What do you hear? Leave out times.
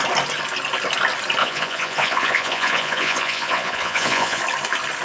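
Pieces of fish frying in hot oil in a steel kadai, a steady dense sizzle full of fine crackles and spits.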